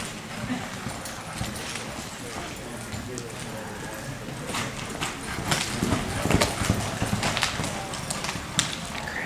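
A horse's hoofbeats at a gallop on an arena's dirt floor, an irregular run of thuds that grows louder and busier in the second half.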